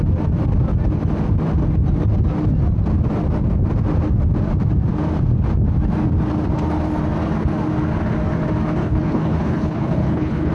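Steady low rumble of a coach bus's engine and road noise, heard from inside the passenger cabin while the bus is under way.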